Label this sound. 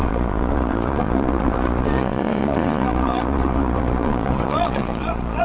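car engine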